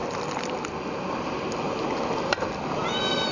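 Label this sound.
simmering broth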